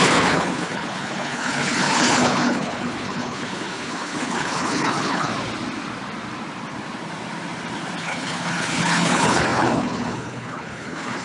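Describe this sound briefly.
City street traffic: about four cars pass one after another, each swelling and fading as it goes by, over a low steady engine hum.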